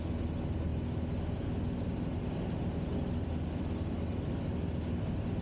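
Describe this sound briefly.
Cessna 150's four-cylinder Continental O-200 engine and propeller droning steadily, heard inside the small cabin along with airflow noise over the airframe.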